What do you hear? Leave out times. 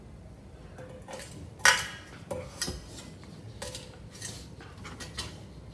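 Metal elephant figurine clinking and knocking as a beagle bites and paws at it: scattered irregular knocks, some with a brief metallic ring.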